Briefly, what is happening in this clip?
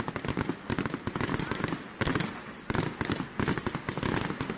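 Aerial fireworks display.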